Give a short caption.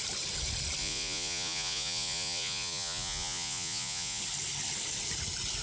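Water trickling steadily.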